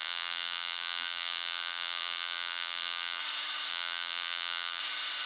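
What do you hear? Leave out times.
Cordless drill spinning a flexible brush hone inside an engine cylinder bore, honing the cylinder wall. A steady drill-motor whine at constant pitch sits over the hissing scrub of the abrasive brush against the bore.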